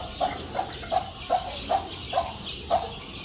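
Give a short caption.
Chicken clucking.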